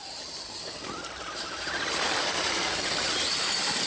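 Electric RC mud truck driving fast through wet mud close by: the motor whines and the tyres churn and spray mud, getting louder as it nears and passing loudest near the end.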